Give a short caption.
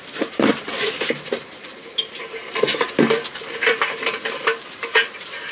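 A rusty metal motorcycle fuel tank being handled in a plastic tub.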